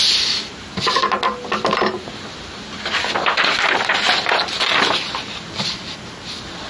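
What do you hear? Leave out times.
Clicks, light knocks and paper rustling in several bursts as small objects and papers are gathered up and set down on a wooden tabletop.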